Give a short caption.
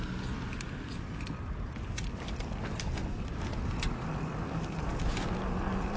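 Modded fat-tire e-bike riding along, a steady hum of motor and tyres over wind noise.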